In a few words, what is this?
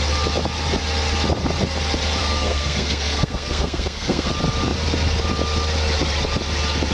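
reverse alarm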